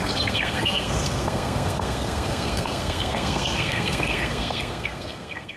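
Forest songbirds chirping and singing in short, quick phrases over a steady background hush, with light clicks about twice a second; it all fades out at the end.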